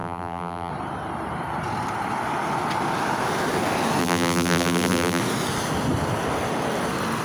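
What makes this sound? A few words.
bus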